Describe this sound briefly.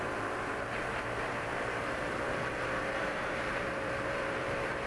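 Yamaha NMAX scooter's engine pulling at road speed, its note rising gently as it accelerates, over a steady rush of wind on the microphone.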